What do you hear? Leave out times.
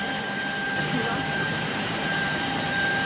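Semi-automatic edge banding machine running: a steady, even machine noise with a constant whine.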